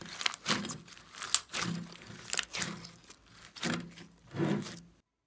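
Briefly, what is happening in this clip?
Hands squeezing and kneading glossy slime mixed with small foam beads and glitter, giving a dense run of short squelching crackles and pops.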